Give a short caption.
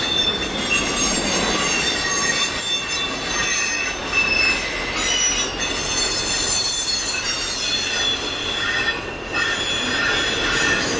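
Intermodal freight train of trailers on flatcars rolling past, its steel wheels squealing against the rails with a rumble of the cars beneath.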